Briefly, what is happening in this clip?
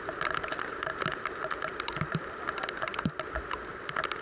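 Heavy rain falling on a small outrigger boat and the water around it: a dense, uneven stream of close drop impacts over a steady hiss.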